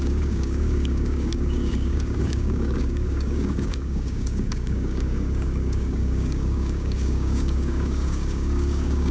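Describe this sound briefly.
Aprilia Storm scooter's engine running steadily while riding, its hum holding an even pitch, over a strong steady wind rumble on the microphone.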